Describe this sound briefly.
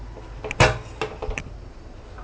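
Metal clacks of a stainless-steel pressure cooker lid being locked shut by its handles.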